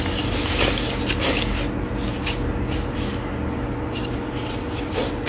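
Soft rustling and light handling as a paper instruction booklet is pulled out of a nylon sling bag and opened, with a few faint clicks. A steady low hum runs underneath.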